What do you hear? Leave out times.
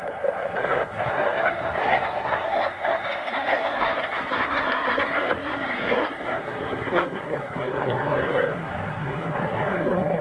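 Saab JA 37 Viggen fighter's Volvo RM8B afterburning turbofan heard in a display flight, a continuous jet roar.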